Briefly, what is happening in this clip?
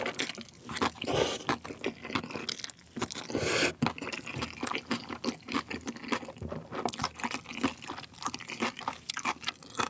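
Close-up eating sounds: Chapagetti black-bean instant noodles slurped in several loud pulls, between stretches of wet chewing and the crunch of napa cabbage kimchi.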